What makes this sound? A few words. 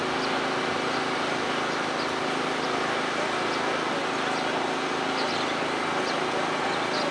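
ambient noise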